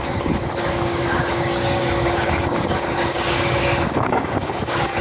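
Passenger tour boat's engine running steadily underway: a low rumble with a steady hum, with wind on the microphone.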